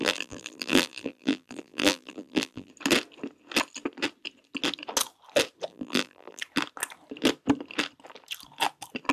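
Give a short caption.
Close-miked bites into a frozen chocolate ice cream bar.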